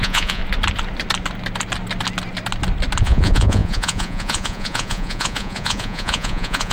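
Water buffalo's hooves clip-clopping on a paved road as it trots pulling a cart, a quick run of sharp clicks several a second. A low rumble swells briefly about three seconds in.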